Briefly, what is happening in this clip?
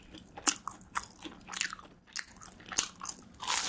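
Close-miked biting and chewing of breaded, deep-fried cheese sticks: many sharp, crisp crunches of the fried coating, one after another.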